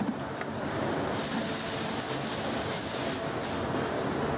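Small injection moulding machine running amid steady factory machinery noise, with a hiss of air lasting about two seconds starting just over a second in and another short hiss right after.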